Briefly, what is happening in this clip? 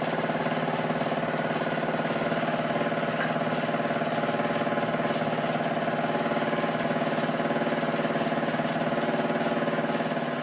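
Cheddar Puffin model steam engine running steadily under steam from its gas-fired vertical boiler, an even mechanical chuff and hiss, with a few brief sharp ticks.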